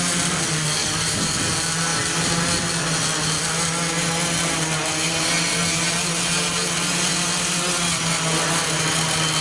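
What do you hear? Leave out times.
Small home-built quadcopter's electric motors and propellers buzzing steadily as it hovers low.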